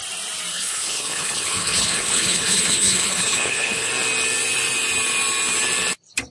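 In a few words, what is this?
angle grinder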